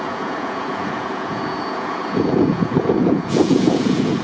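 Diesel trains running at a station: a Class 43 HST power car standing and a Class 170 Turbostar unit moving slowly past. The rumble grows louder and uneven in the second half, and a sudden hiss starts about three-quarters of the way through.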